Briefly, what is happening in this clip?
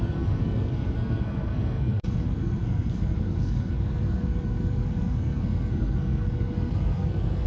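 Steady jet airliner cabin noise inside a Boeing 737-800: the drone of engines and airflow.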